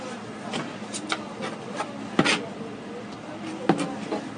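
Metal spatula scraping and spreading fish cake paste over a slice of bread on a cutting board: a string of short scrapes and taps, the strongest about halfway through.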